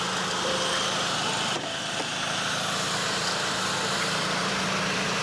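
A vehicle engine running steadily under a constant hiss. Its low hum cuts out about five seconds in.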